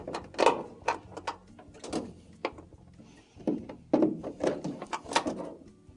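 Rubber water hoses and their clamps being gripped and worked on a washing machine's plastic dispenser housing: irregular knocks, clicks and short scrapes of hose and clamp against plastic and sheet metal.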